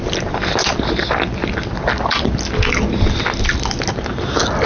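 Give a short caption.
Close-miked chewing of braised chicken adobo and rice eaten by hand: irregular wet mouth clicks and bites, one after another.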